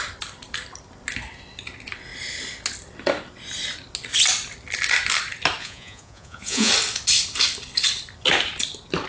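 Close-up eating sounds of a spicy seafood boil: chewing and wet smacking, with irregular short clicks and crackles of shellfish being handled and bitten.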